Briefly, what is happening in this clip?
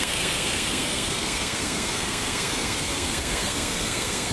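Floodwater rushing and churning over a dam's overflow weir: a steady, loud wash of turbulent water.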